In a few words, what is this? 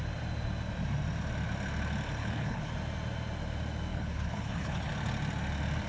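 tractor engine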